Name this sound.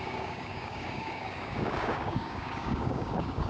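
vehicle engine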